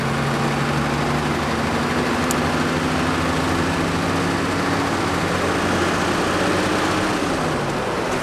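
Car engine and tyre/road noise heard from inside a moving car. The engine note climbs gradually as the car gathers speed, then drops about seven and a half seconds in.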